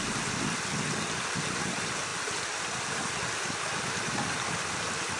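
Steady, even rush of flowing water, like a stream.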